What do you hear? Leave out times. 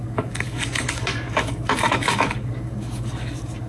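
Hands handling a vinyl mag wrap as it is peeled and nudged into position on an AR-15 magazine: scattered small ticks and scratches.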